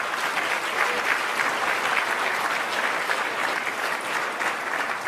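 Audience applauding: steady clapping that starts to die down near the end.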